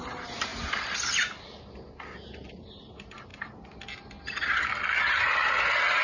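Die-cast pull-back toy car: clicks and rattling as it is pressed down and dragged on the floor to wind its spring motor, then a loud whirring hiss from the motor and wheels once it is let go and runs off, about two-thirds of the way in.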